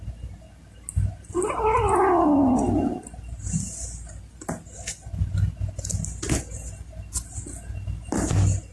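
A cat meowing once, a drawn-out call falling in pitch, about one and a half seconds in. A few sharp clicks and knocks follow, the loudest near the end.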